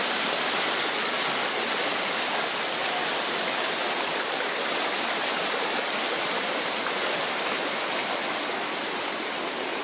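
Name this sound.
floodwater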